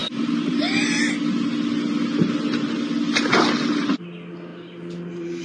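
Soundtrack of children's home-recorded video clips played over a video call. A child's spoken line ends, then the sound changes abruptly at two edit cuts to background hiss with a steady low hum and a single knock.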